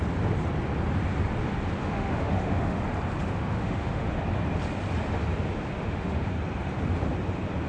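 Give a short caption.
Wind blowing on the microphone: a steady low rumble with a rushing haze, over the sound of open sea water.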